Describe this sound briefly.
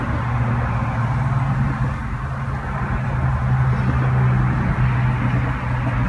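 A 2014 Toyota Corolla LE's four-cylinder engine idling, heard from inside the cabin as a steady low hum.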